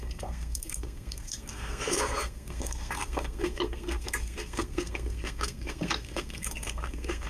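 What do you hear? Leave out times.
Close-miked eating: a person biting and chewing seafood-boil food coated in butter sauce.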